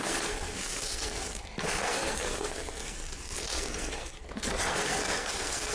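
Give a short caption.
Dry cereal, pretzels and nuts rustling and crunching as they are stirred and turned over with a spatula in a large stainless steel pan.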